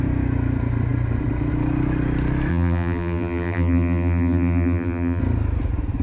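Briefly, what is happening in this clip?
Dirt bike's single-cylinder four-stroke engine running at low revs on a rough track, its note rising and falling with the throttle.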